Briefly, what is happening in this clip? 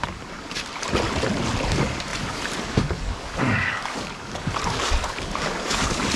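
Small waves breaking and washing over a shingle beach, the pebbles rattling in the surf, with wind buffeting the microphone.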